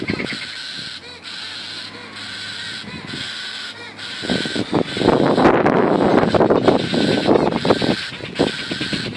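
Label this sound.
cockatoo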